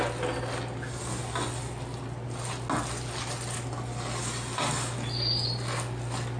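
Rice and fish mixture being mixed by hand in a stainless steel bowl: faint stirring and squishing, with three short knocks against the bowl spread through, over a steady low hum.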